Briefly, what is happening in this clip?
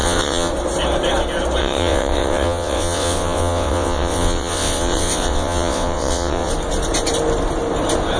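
Cabin sound of a Prevost commuter coach on the move: a steady low engine drone and road noise, with light rattles and clicks from the body and fittings.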